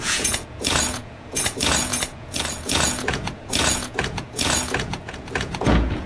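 Chopped samples of home-recorded everyday sounds played back as drum hits in a beat-making program: a quick, uneven string of short clicks and knocks, some with a brief pitched ring, and two deeper thuds near the end.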